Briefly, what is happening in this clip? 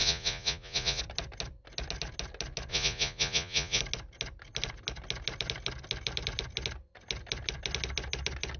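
Typewriter keys clattering in rapid runs of strikes, broken by short pauses.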